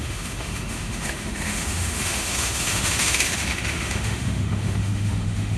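A vehicle passing in a parking lot, its tyre and engine noise swelling and fading about one and a half to three and a half seconds in, over a low steady hum.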